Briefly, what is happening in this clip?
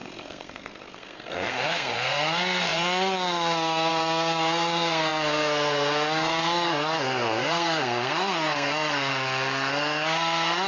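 Two-stroke chainsaw idling.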